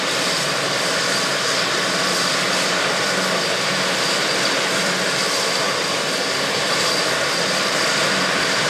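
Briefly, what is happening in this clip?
Air ambulance helicopter running on the ground, its turbine and rotor making a steady noise.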